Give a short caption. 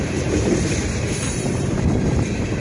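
Freight train of tank cars and covered hopper cars rolling past over a grade crossing: loud, steady rumble with repeated clatter of wheels over the crossing and rail joints.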